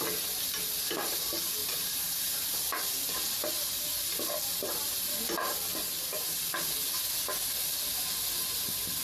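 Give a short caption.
Paneer cubes sizzling in hot oil in a frying pan, the sizzle growing steadily louder as the pan heats. A wooden spatula stirs them, with frequent short scrapes and taps against the pan.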